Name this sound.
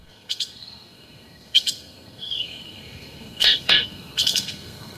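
bird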